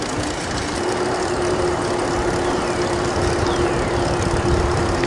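Riding noise from a bicycle rolling along a trail: tyre and wind noise with a steady faint hum underneath.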